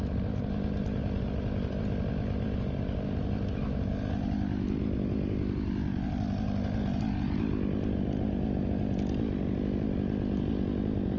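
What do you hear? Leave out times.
An engine running steadily at one constant pitch, with no changes in speed or load.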